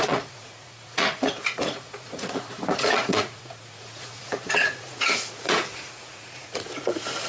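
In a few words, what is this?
Christmas ornaments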